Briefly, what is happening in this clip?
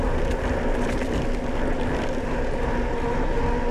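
Mountain bike rolling steadily over a dirt track: a continuous drone of tyres on the dirt, with a steady hum in it, and wind rumbling on the microphone.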